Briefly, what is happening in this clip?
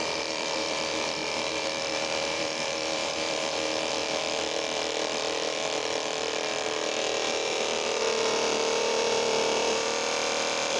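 Small motor of a mini metal lathe (model ZRCC01036) running steadily with its chuck spinning, the lathe tool turning a wooden dowel.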